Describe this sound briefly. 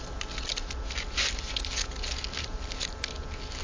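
Paracord being handled, wrapped and pulled tight around a tree trunk and a wooden toggle.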